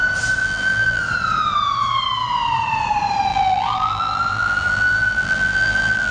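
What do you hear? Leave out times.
Fire engine siren on a slow wail: each cycle climbs quickly to its top pitch.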